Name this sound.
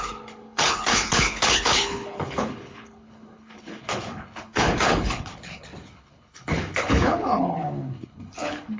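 gunshots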